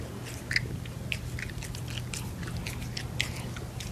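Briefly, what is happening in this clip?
Dog chewing hard, sticky saltwater taffy: faint, irregular wet clicks and smacks of its jaws and tongue working the candy that is stuck to its teeth.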